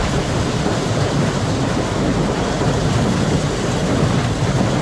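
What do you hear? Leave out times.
Farm machinery running loudly: a steady engine drone under a dense rushing noise that sets in abruptly.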